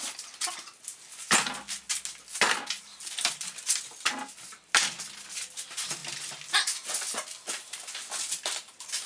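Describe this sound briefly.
Large cardboard shipping carton being opened and handled by hand: cardboard flaps and lid scraping and rustling, with plastic strapping and foam packing moved about, in a steady run of short knocks, crackles and rustles.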